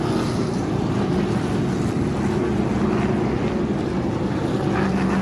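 A pack of NASCAR stock cars' V8 engines running at speed on the track: a loud, steady engine drone that eases off slightly near the end.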